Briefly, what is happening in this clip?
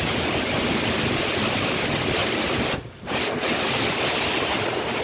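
Heavy rain and floodwater running through a flooded street.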